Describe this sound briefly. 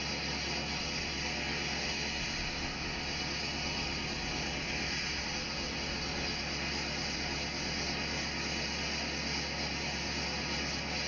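2012 LML Duramax 6.6 L V8 turbodiesel idling steadily through a 5-inch straight pipe to an 8-inch axle-dump tip, a loud unmuffled diesel drone with no revving.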